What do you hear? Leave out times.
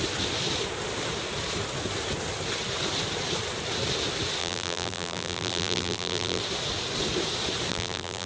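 Steady wind noise buffeting the microphone over the wash of the sea, heard from a boat underway.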